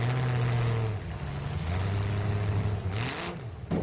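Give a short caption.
Demolition derby car's engine revving up and falling back again and again as it drives, heard close from the hood. Several sharp bangs of metal crashing on metal from hits are scattered through.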